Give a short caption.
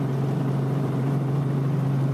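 Robinson R44 Clipper II helicopter heard from inside its cabin: the six-cylinder Lycoming piston engine and rotors running with a steady, even drone at a constant pitch.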